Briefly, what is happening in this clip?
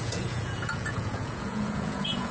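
Wooden spatula stirring corn in a metal frying pan.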